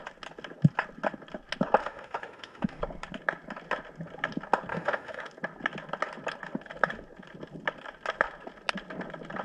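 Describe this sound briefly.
Underwater crackle of snapping shrimp: a dense, irregular stream of sharp clicks.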